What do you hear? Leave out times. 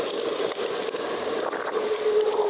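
Steady rolling noise of a bicycle on a paved path with wind on the camera microphone.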